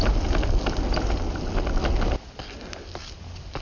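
Wind buffeting the microphone of a camera riding on a moving bicycle, with the rattle and knocks of the bike rolling along a path. About two and a half seconds in, the rumble cuts off abruptly and only a quieter hiss with a few clicks remains.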